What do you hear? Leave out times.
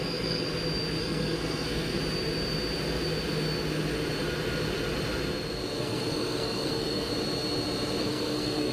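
MiG-15 jet's centrifugal-flow turbojet running, heard from inside the cockpit: a loud, even rush with a high whine on top.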